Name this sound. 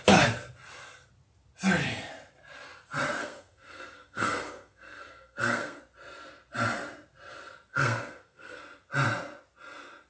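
breathing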